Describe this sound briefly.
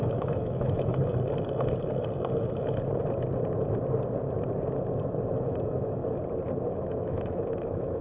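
Bicycle tyres rolling on asphalt trail, a steady rushing hum dotted with small clicks and rattles from the bike.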